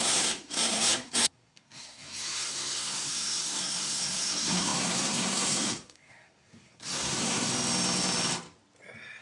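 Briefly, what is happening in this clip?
Cordless drill/driver running in bursts as it drives fasteners into the go-kart's metal seat back.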